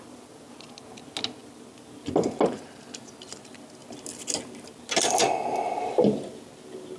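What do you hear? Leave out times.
Cordless drill/driver running in several short bursts as it drives the screws that mount a new contactor in an air conditioner's control panel, after a few scattered clicks and knocks of parts being handled.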